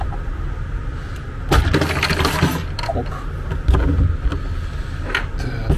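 Plastic appliance housing being prised apart by hand: a spell of crackling and creaking as the case halves come loose about one and a half seconds in, then a few sharp knocks and clicks as the opened shell is handled.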